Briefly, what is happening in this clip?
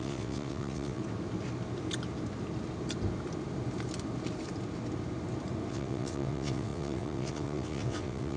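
Close-up chewing of a fried chicken sandwich: wet mouth clicks and crunching.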